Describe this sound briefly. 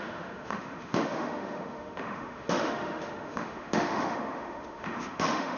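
Tennis rally: a steady series of sharp knocks as the ball is struck with rackets and bounces on the court, each hit echoing around an indoor tennis hall.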